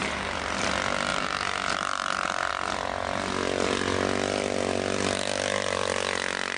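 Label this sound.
ATV engine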